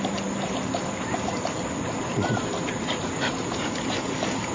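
A dog gives one short whimper about halfway through, over faint open-air background noise.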